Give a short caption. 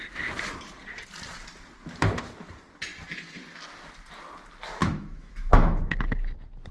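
Rustling and scraping noises broken by a few sharp knocks.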